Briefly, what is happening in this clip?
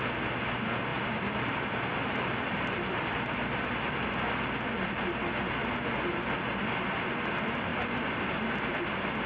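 Loud, steady static-like hiss and rumble with a faint low hum underneath, dull and muffled with no high end, unchanging throughout.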